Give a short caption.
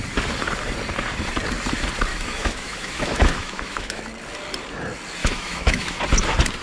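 Mountain bike riding fast down a rough dirt trail: continuous tyre and ride noise, with many sharp knocks and rattles from the bike over roots and bumps.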